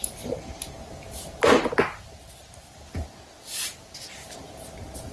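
Wera Tool-Check Plus tools and their plastic case being handled on a wooden floor: two sharp clacks close together about one and a half seconds in, then a softer knock and a brief rustle.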